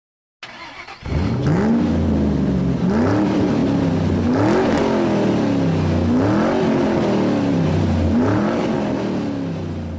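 An engine revved in a series of about five throttle blips, each rising quickly in pitch and then sinking slowly, starting about a second in.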